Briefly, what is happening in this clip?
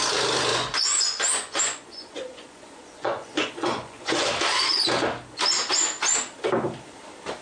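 Knocks and clicks of handling against a wooden wall.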